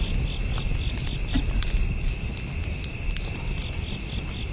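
Insects chirping: steady high trills with a faster pulsing chirp about five times a second, over a low rumble.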